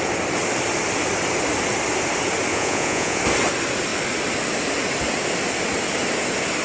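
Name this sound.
water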